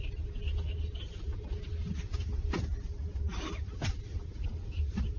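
Steady low rumble inside a car's cabin, with a faint steady hum and a few short light knocks about three, four and five seconds in.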